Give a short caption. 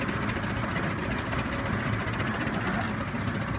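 Miniature ride-on steam train running along its track: a steady rumble and clatter of the engine and wheels.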